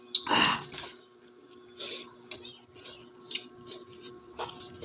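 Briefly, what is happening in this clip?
A metal spoon clinking and scraping against a ceramic soup bowl in short irregular strokes as someone eats soup, over a faint steady hum.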